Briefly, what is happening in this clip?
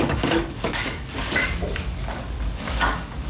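Metal cover and chassis of a DVD player being handled and fitted together.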